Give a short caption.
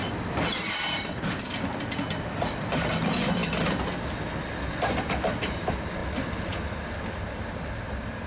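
Slow-moving train of passenger coaches rolling past over jointed track and points: repeated wheel clicks and knocks with brief wheel squeals.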